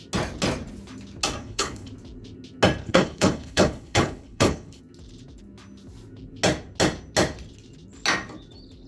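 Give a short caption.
Hammer striking a forged metal fire poker clamped in a bench vise.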